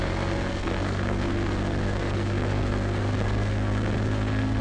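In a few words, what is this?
kart engine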